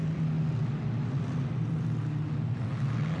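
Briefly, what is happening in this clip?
Engines of several compact demolition derby cars running and revving together, a loud steady drone.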